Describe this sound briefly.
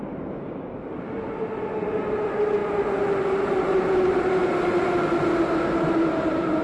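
Metro train's electric traction motors whining.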